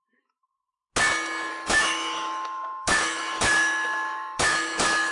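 Six shots from a 9mm Smith & Wesson M&P FPC carbine, fired as three quick pairs. Each hit rings a steel target, leaving a lingering metallic ringing that fades out after the last pair.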